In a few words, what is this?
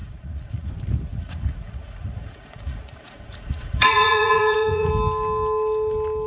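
bell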